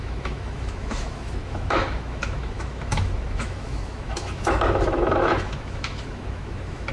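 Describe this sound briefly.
Handling sounds of small screws and a plastic vacuum housing: scattered light clicks and knocks as screws are picked from a metal parts dish and fitted into the housing.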